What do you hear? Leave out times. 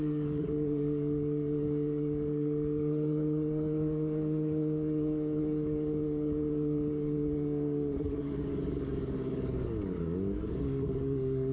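Kawasaki ZX-25R 250 cc inline-four running through an aftermarket DX Generation Prorace exhaust with the dB killer removed, heard onboard while cruising at fairly steady revs.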